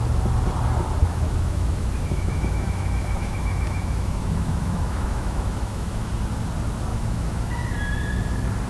River sounds off the paved bike trail, Ouabache State Park, Bluffton, IN
13 April 2019, 18:30